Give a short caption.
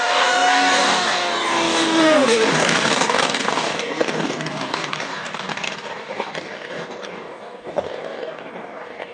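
Formula Renault 3.5 single-seater's V8 revving hard as the car approaches and passes.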